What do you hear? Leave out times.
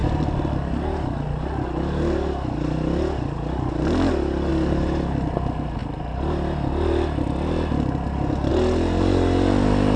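Honda 230 dirt bike's four-stroke single-cylinder engine being ridden on a trail.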